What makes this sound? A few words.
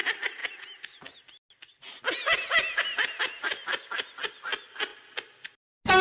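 laughter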